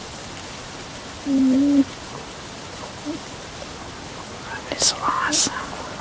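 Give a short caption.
Short, low, steady hums.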